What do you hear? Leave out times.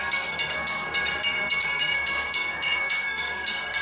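Southern Pacific freight cars rolling past on steel wheels, clicking over the rail joints in a quick, even rhythm, with a steady high-pitched metallic squeal from the train throughout.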